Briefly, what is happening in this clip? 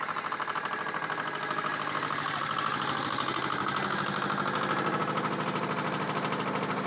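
Yanmar compact tractor's diesel engine running with a steady chugging beat, growing louder as the tractor drives up close.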